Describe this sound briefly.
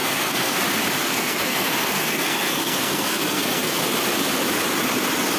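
Steady rushing water, a continuous even hiss with no pauses.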